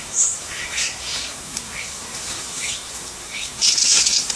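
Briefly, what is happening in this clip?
Common starlings at a feeder: scattered short chirps, whistles and clicks.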